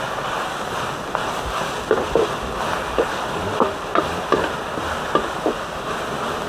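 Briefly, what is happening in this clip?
Minced pork frying in a wok over a wood fire: a steady sizzle with many sharp crackles and pops, and a spatula scraping and clacking against the pan as it is stirred.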